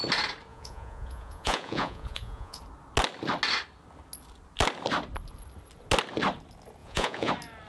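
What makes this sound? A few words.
pistol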